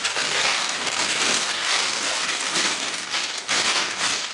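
A plastic packaging bag crinkling and rustling as a wiring harness is pulled out of it and handled, in a steady stream of crackles that dies away near the end.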